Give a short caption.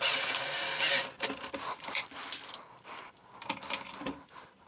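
Bosch 12 V cordless drill-driver driving short screws into a wooden box to fix a latch clamp.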